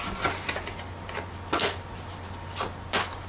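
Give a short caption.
Deck of tarot cards being shuffled by hand.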